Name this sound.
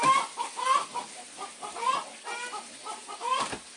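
bird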